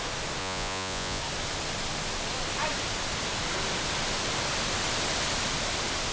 Ponte Spin' a Cavallu, Sartène, France - Ponte Spin
wind in trees, dog, people, frog, road noise
Captation : ZOOM H6